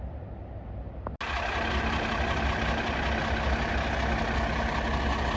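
A low rumble, then, after a cut about a second in, the diesel engine of an ERF EC8 fire engine idling steadily.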